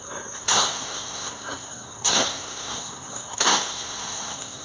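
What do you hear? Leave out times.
Long-handled tool chopping down into grass and brush.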